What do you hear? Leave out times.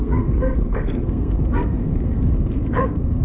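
Wind buffeting the microphone of a bike-mounted camera as the bicycle rides along.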